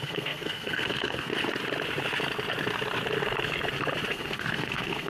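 Tour skates' blades scraping and gliding over thin new clear lake ice, with many irregular sharp ticks from the skaters' pole tips striking the ice.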